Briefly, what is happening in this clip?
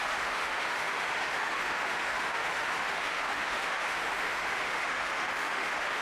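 Concert-hall audience applauding steadily, a dense even clapping.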